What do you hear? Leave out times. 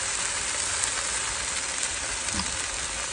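Pot roast searing in an Instant electric enameled cast-iron Dutch oven: a steady sizzle as the meat browns.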